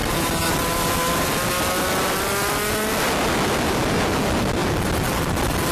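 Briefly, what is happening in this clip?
80cc two-stroke shifter kart engine running under race load, its pitch climbing in three long pulls through the revs and dropping between them, under heavy wind rush on the microphone.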